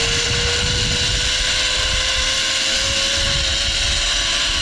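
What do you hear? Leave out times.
Zipline trolley pulleys running fast along a steel cable: a steady whine whose pitch rises slowly as the rider picks up speed, over a rush of wind.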